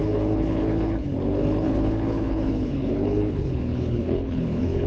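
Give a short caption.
2014 Can-Am Outlander 800's V-twin engine being ridden hard, revving up and falling back over and over as the throttle is worked.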